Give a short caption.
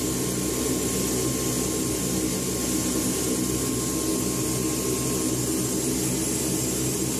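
Four Allison T56 turboprop engines of a C-130 Hercules running, heard from inside the flight deck.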